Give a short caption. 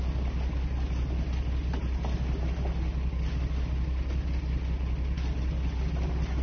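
Concrete mixer truck's diesel engine running steadily with an even low hum, while shovels and rakes scrape through wet concrete.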